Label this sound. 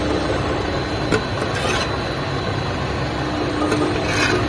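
machinery noise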